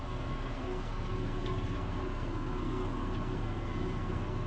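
John Deere 7600 tractor's six-cylinder diesel running steadily under load, heard from inside the cab, while it drives a batwing rotary mower cutting tall grass and brush. A faint thin whine sits over the low engine drone.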